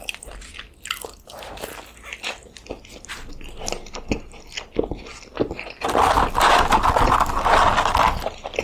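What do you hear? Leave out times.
Close-miked eating: bites and chewing of a McDonald's triple cheeseburger dipped in sauce, and of french fries.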